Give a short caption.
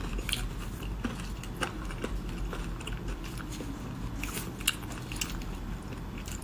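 A person eating close to the microphone: biting and chewing soft seafood in sauce.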